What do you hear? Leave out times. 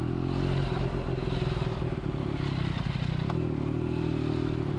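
2019 Yamaha MT-09's 847 cc inline-three engine through an Akrapovic carbon full-system exhaust with no dB killer.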